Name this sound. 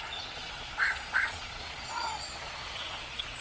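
deep frying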